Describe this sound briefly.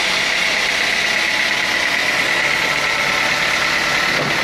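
Sawmill machinery running steadily with a high whine, broken by a few sharp knocks as teak slabs and logs are handled on the carriage.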